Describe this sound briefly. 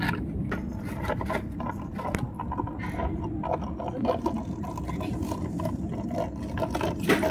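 Plastic toy vehicles pushed and handled on a carpet: wheels scraping and rubbing over the pile, with many small plastic clicks.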